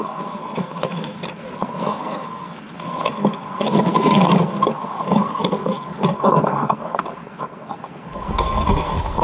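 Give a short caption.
Scale RC rock crawlers' electric motors and gearboxes whining at crawling speed, rising and falling with the throttle, while their tyres and chassis scrape and knock on rock.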